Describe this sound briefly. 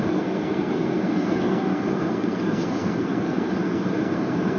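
Steady car cabin noise while driving: the engine running evenly and the tyres rolling on a slushy, snow-covered road, heard from inside the car.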